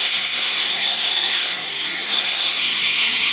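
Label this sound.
miter saw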